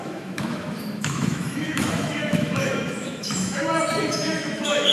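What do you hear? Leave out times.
Basketball bouncing on a hardwood gym floor during play, a run of sharp thuds throughout, echoing in the large hall, with players' voices calling out over it.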